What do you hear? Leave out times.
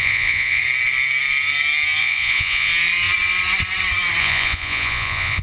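Racing kart's two-stroke engine heard from on board. The revs drop into each corner and climb again on the straights, over and over through the lap.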